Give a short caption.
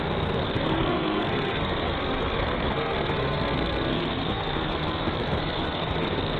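Syma X5C-1 quadcopter's small brushed motors and propellers running, heard through its own onboard camera: a loud, steady buzzing whine whose pitch dips briefly a couple of times as the throttle shifts.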